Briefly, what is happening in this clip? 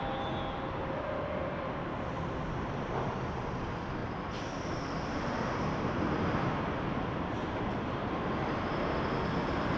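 Steady traffic noise from passing vehicles.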